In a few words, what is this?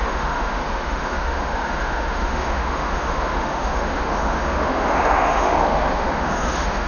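insect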